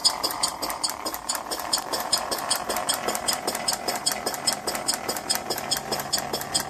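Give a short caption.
A model Corliss steam engine built from castings running smoothly.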